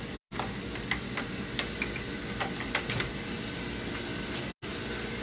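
A steady low machine hum, with scattered light ticks and clicks over it. The sound drops out completely for a moment twice.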